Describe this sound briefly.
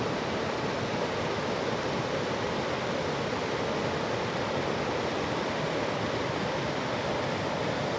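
Wide waterfall running over a broad rock ledge at fairly low flow.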